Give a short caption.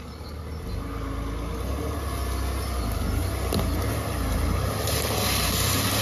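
Range Rover driving.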